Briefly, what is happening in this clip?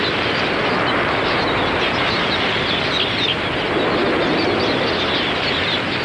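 A vast flock of red-billed queleas in flight: a continuous rushing noise of countless wingbeats, swelling and easing, with many small high chirps scattered through it.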